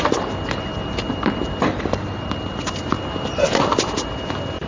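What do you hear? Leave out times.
Tennis balls fed by a small iTennis Pow ball machine and struck with a racket on a hard court.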